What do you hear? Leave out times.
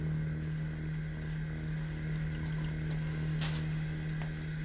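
Water running from a tap into a sink over a steady low hum, with scattered light clicks.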